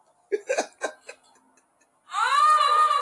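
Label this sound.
woman screaming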